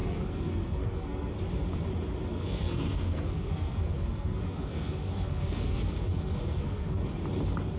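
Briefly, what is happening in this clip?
Passenger coach of a loco-hauled train running over a steel bridge: a steady low rumble of wheels on the rails.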